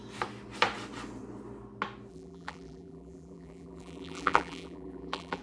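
Chef's knife slicing a lemon on a plastic cutting board: a run of sharp, uneven knocks as the blade comes down on the board, the loudest about half a second in and a pair a little after the middle. A steady low hum runs underneath.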